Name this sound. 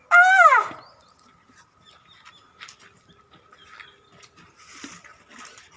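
elephant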